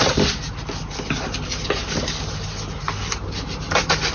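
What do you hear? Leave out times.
Soft rustling of paper as loose printed sheets and journal pages are handled and turned, with a few brief light taps.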